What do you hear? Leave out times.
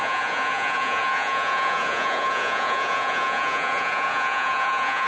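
Electric heat gun running steadily, blowing hot air over wet epoxy resin: a constant high whine over rushing air.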